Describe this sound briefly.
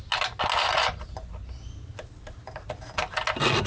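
Metal bus bar hole being filed out with a half-round file: a few separate strokes.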